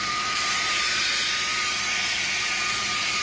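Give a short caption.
Line-striping truck's paint guns and glass-bead guns spraying a yellow road line, a super loud, steady hiss with a thin high whine.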